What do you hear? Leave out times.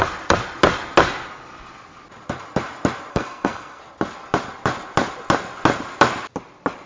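A hammer driving big-headed nails through wire into a wooden coop frame.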